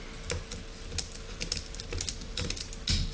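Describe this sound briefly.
Small metal clicks and ticks, irregular and close together, from the gold anodized aluminium steering links and fittings of a WLToys A959 RC car chassis being turned and adjusted by hand.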